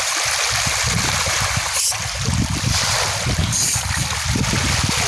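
Water splashing and churning as a dense crowd of fish thrashes at the surface, with a sharper splash about two seconds in and another just before four seconds.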